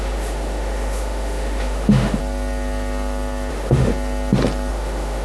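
Steady electrical mains hum on the microphone line, with three short soft knocks about two, four and four and a half seconds in.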